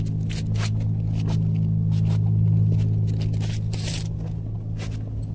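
Footsteps and light rustling on leaf litter, soft irregular clicks over a steady low hum, with a brief hissing rustle about three and a half seconds in.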